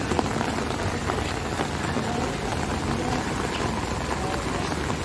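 Steady rain falling on a wet road and pavement.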